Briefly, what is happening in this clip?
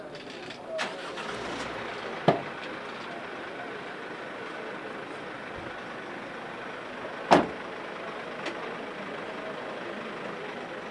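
Steady background noise broken by a few sharp knocks.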